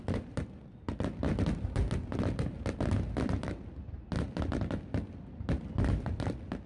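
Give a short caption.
Aerial fireworks display overhead: a dense barrage of shell bursts, many sharp bangs in quick succession.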